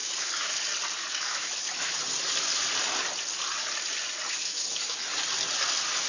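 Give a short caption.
Tap water running steadily into a utility sink, filling it.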